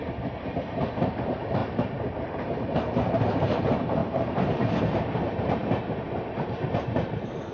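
Howrah–SMVB Duronto Express passing close alongside on the adjacent track: a loud rush of coaches with wheels clattering over rail joints. It fades near the end as the last coach goes by.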